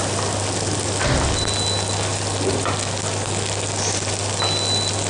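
Red onion and garlic sizzling steadily in olive oil in a frying pan, over a steady low hum. Sharp knife clicks on a cutting board as cherry tomatoes are sliced; the loudest comes about one and a half seconds in.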